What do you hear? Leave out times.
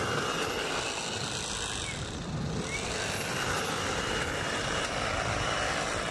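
Battery-powered EGO Power+ Multi-Tool with its hedge trimmer attachment running.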